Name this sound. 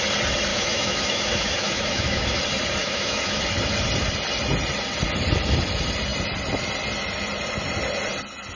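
steam locomotive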